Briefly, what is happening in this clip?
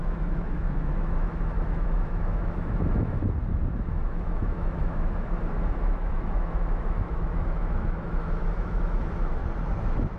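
Steady, loud road and wind noise of a moving car, picked up by a camera held at the side window.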